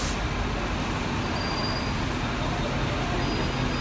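Volvo B8L double-decker bus's six-cylinder diesel engine running steadily as the bus pulls away from a stop, with a short air-brake hiss right at the start.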